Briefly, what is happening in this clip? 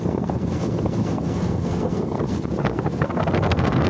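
Speedboat engine running steadily at speed, with water rushing along the hull and wind buffeting the microphone.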